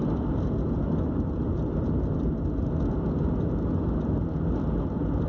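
Steady road and engine noise heard inside a car's cabin while driving at motorway speed, a continuous low rumble.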